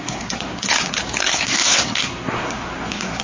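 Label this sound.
foil wrapper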